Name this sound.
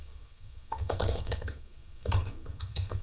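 keyboard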